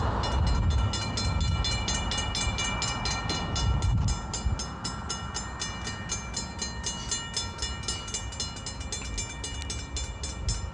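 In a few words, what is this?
crossing bell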